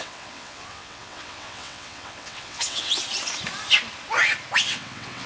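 A quick run of short, high-pitched animal calls, starting about halfway through, over a faint background; a low steady hum comes in near the end.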